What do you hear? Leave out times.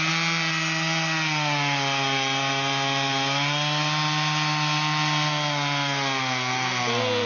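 Two-stroke chainsaw running at high revs while cutting into wood.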